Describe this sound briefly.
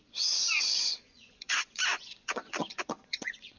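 Rose-ringed parakeet calling.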